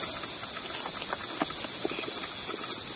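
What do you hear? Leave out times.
Night insect chorus of the rainforest: a steady, dense, high-pitched trilling in two layers, one higher than the other, unbroken throughout. Now and then faint splashes and knocks come from a gillnet being hauled into a wooden canoe.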